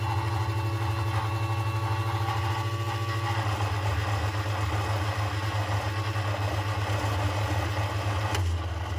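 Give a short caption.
Countertop blender motor running steadily as it blends a thick mixture of cream cheese, condensed milk and fresh milk.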